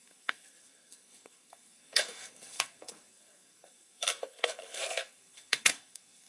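Hands wrapping red-and-white twine around a small paper card: two short rustles of string and card, one a little before halfway and one a little after, and a couple of sharp little clicks near the end.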